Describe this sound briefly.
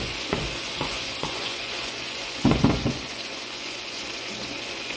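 Beef, onions and green bell peppers sizzling steadily as they fry in a pan, with a spatula stirring and scraping through them now and then.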